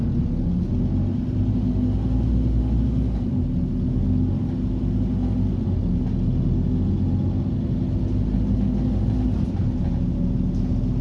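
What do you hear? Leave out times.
Scania OmniCity bus's diesel engine and drivetrain running, heard from inside the passenger cabin.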